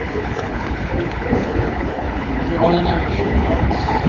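Long Island Rail Road M7 electric multiple-unit train approaching the station, its rumble and rail noise building steadily, with a thin, steady high tone above it.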